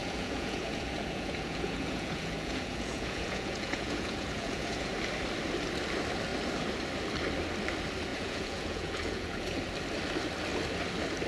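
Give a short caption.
Steady wash of sea water lapping against a rocky harbour breakwater, with a low rumble underneath.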